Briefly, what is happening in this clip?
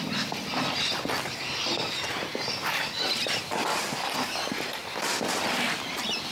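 Bean bags thrown overarm landing on a concrete floor: a dozen or so short slaps and thuds, spread irregularly.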